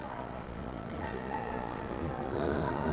Calçadão de Londrina: Obras no feriado - Obras no feriado / Works on Holiday
Panorama sonoro: trabalhadores reformavam a calçada de uma agência bancária no feriado do Dia do Trabalho. Dentre as ferramentas utilizadas, destacava-se um maçarico. Todas as lojas estavam fechadas e algumas pessoas passavam próximas ao local, passeavam com cachorros ou conversavam em frente às portarias de edifícios vizinhos.
Sound panorama:
Workers rested the sidewalk of a bank branch on the Labor Day holiday. Among the tools used, it was highlighted a torch. All the stores were closed and some people passed by, walked dogs, or chatted in front of the offices of neighboring buildings.